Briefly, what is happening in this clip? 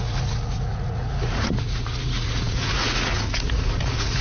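Plastic bags rustling as they are lifted out of a wooden box and carried, with footsteps on gravel.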